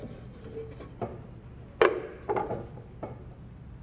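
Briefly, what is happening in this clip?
Hinged wooden doors of a kamishibai stage box being swung shut: several wooden knocks and rubs.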